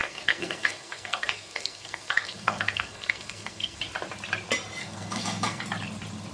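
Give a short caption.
Cauliflower florets deep-frying in hot oil in a stainless steel pan, a low sizzle, while a wire skimmer scrapes and clinks against the pan with many short taps as the fried pieces are scooped out.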